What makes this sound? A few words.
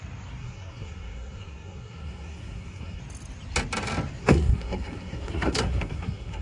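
fishing gear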